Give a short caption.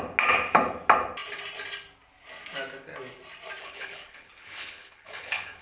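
Hard hand tools knocking against a ceramic toilet bowl.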